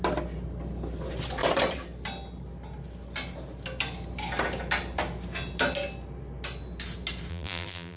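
Irregular metallic clinks and knocks from car fuel lines and parts being handled, the loudest about one and a half seconds in, over a steady low hum.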